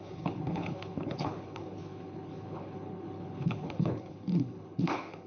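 A serrated kitchen knife cutting through a wedge of raw pumpkin and knocking on the cutting board beneath, in a handful of sharp knocks and short sawing strokes, most of them in the second half.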